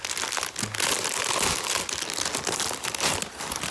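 Clear plastic packaging crinkling and crackling as it is handled, in irregular bursts with the loudest crackles about a second in.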